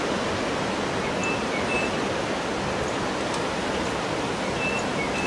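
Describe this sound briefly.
Strong wind of 45+ mph rushing steadily through bare tree branches, with a few short high chirps scattered over it.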